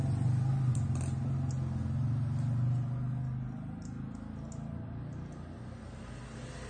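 A motor vehicle engine running close by, a low rumble that fades about halfway through, with a few faint light clicks over it.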